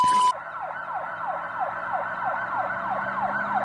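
A short burst of TV-static noise with a steady beep tone lasting about half a second, as a video glitch transition. Then a faint siren with quickly repeating falling sweeps, about three a second, over a low steady hum.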